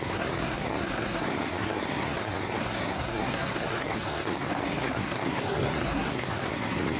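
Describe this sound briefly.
Steady roar of a muddy mountain stream in flood, rushing and tumbling over large boulders, mixed with the hiss of falling rain.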